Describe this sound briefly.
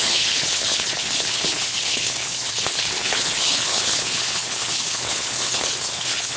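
Chopped greens and bell peppers dropped into hot oil in a wok.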